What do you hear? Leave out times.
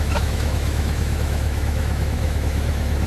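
An engine running steadily with a low drone.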